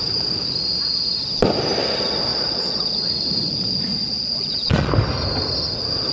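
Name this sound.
fireworks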